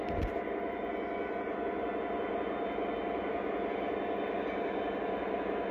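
Lionel O scale diesel locomotive's onboard sound system playing a steady diesel engine drone as the model rolls along the track, with a brief thump about half a second in.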